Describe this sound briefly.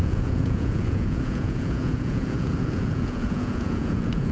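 KTM Duke 390's single-cylinder engine pulling up through the gears.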